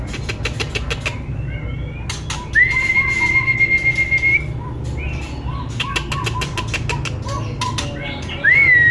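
Young male white-rumped shama in a cage giving runs of quick sharp clicking notes. Two long whistles at a steady pitch, each rising at the start and then held, come about two and a half seconds in and again near the end.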